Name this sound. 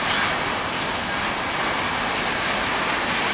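freight train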